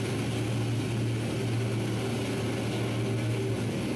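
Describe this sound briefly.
Radial aircraft engines and propellers running steadily, a continuous deep drone whose tone shifts a little now and then.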